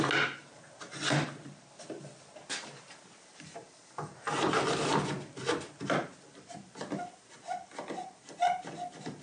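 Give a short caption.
Wood and an aluminium saw guide rail being slid, scraped and knocked about on a workbench as a straight cut is lined up, in irregular bursts of rubbing with a few light knocks.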